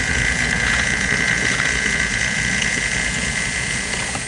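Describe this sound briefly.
Model railway train running along the track: a steady low rumble of wheels on rail with a steady high motor whine over it.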